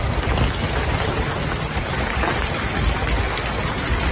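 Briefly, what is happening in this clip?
Steady rain falling: a dense, even hiss of rain with many small, sharp drop hits over a low, steady rumble.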